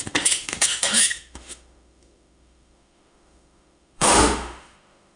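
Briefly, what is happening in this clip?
Latex balloons, one of them filled with confetti, popped with a needle.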